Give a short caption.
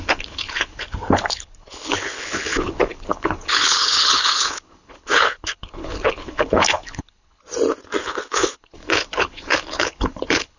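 Close-miked eating of spicy instant ramen: long hissy slurps of noodles pulled in from a spoon, several times, with wet chewing and small clicks of the mouth between them.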